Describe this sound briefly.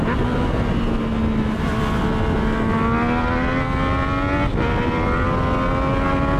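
Yamaha MT-09 three-cylinder engine running hard at highway speed, heard from the rider's seat.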